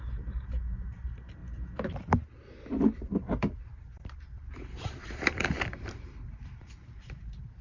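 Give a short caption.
Close handling sounds of a camera: a string of small clicks and knocks as it is turned over in the hand with its battery compartment door open.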